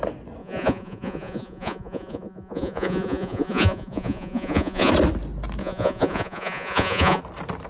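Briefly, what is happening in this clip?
Sharp plastic clicks, knocks and handling sounds as an HP 202X LaserJet toner cartridge is unpacked and fitted into an HP Color LaserJet Pro laser printer.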